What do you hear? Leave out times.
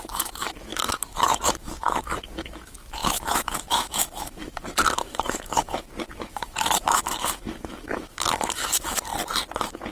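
Close-miked biting and chewing of Dickmann's chocolate-coated marshmallow treats. The thin chocolate shell and wafer base crackle and crunch with each bite, again and again.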